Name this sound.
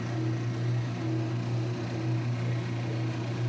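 washing machine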